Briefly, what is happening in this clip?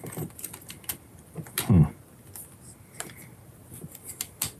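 Plastic Technic-style building-block pieces clicking and tapping as they are handled and pressed together: faint, scattered, irregular clicks.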